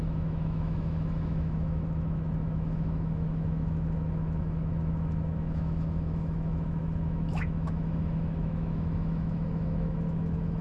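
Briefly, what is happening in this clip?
Volvo FH 540 truck driving at highway speed: steady engine and road noise.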